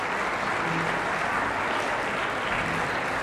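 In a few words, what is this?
applause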